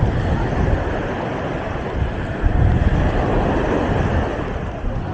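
Beach ambience: wind buffeting the microphone in gusts, over a steady wash of small waves breaking on the sand and faint voices of people on the beach.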